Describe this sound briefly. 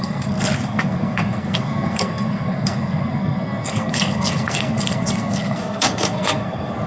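A wooden spoon stirring in a stainless steel saucepan, knocking against the pot in a run of light taps, over a steady low hum.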